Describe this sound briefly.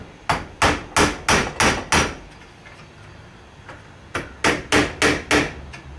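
Hammer striking aluminium tubing clamped in a bench vise, flattening the tube's end.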